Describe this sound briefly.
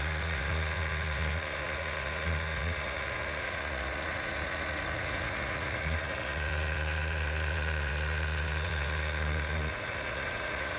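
Paramotor engine running at a steady cruise in flight, an even drone with a high whine above it, with wind buffeting the microphone in low gusts that come and go.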